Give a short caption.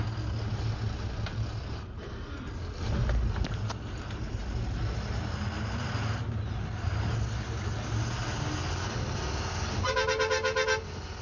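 Heavy truck's engine running, heard from inside the cab on a rough dirt track.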